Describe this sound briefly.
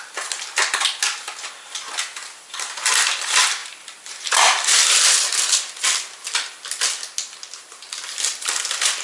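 Plastic packaging crinkling and rustling as it is handled and opened.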